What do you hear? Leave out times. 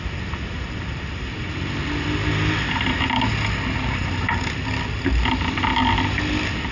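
Scattered clicks, rattles and creaks of harness hardware and gear inside the cockpit of a parked midget race car as the belted-in driver moves about, with the engine not running.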